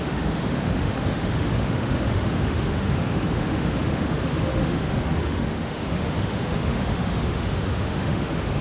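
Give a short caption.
Niagara Falls' water crashing down close by: a steady, dense roar of falling water.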